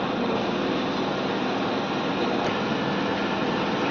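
Steady mechanical noise with a low hum, with one sharp click about two and a half seconds in.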